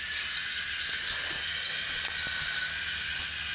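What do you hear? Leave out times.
Battery-powered TrackMaster toy train engine running on plastic track: a steady whir of its small motor and gearbox, with a few sharp clicks.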